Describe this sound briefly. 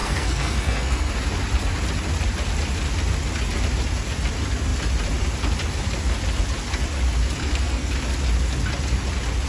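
Small hail mixed with rain falling steadily, pattering on a concrete patio as a soft even hiss of many tiny ticks.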